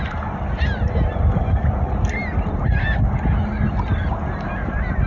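Waterfowl calling, with several short goose-like honks over a steady low rumble.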